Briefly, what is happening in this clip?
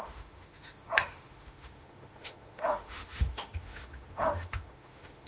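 Metal clinks and knocks of drum brake shoes, return springs and the brake plate being worked loose and lifted out of a motorcycle's front brake hub.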